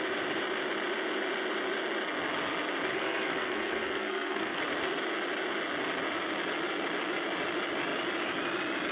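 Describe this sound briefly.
1:16 radio-controlled Tiger I tank driving, heard from on board: a steady mechanical whir and rattle of its drive and tracks.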